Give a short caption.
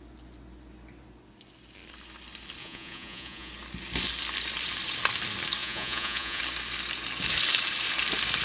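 Potato pieces frying in hot grease in a skillet, sizzling and crackling. It starts as a faint crackle.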